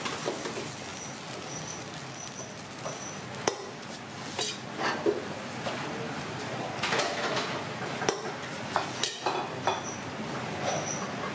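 Kitchen noise: a steady hiss with scattered clinks and knocks of pots and utensils. A run of short high chirps comes twice, about a second in and again near the end.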